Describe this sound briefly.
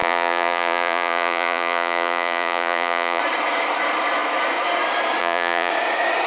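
Several model diesel locomotives running together on a layout, making a steady mechanical running drone with humming tones, and people's voices murmuring over it.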